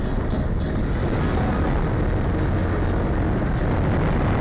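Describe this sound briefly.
Loud, steady rush of wind on the microphone with road noise while riding a bike at speed, and a faint steady whine underneath.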